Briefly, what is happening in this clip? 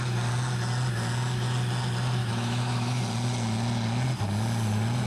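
Volvo 810 tractor's diesel engine running flat out under full load as it drags a tractor-pulling weight sled, a loud steady drone.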